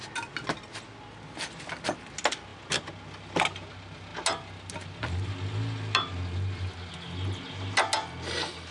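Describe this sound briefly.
Scattered metal clicks and knocks of hand tools being handled as a breaker bar is fitted to a socket on a suspension bolt.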